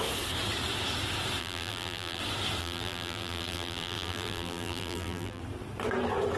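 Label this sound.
ladle stirring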